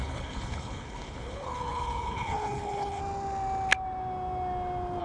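A domestic cat's long, low warning yowl in a standoff with another cat. It starts about one and a half seconds in and is held to the end, sliding slowly down in pitch. One sharp click comes about three and a half seconds in.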